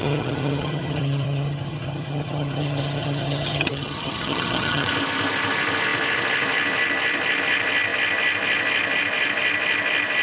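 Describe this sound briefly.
A 200-ton hydraulic press running its pump as the ram bears down on a flattened speaker.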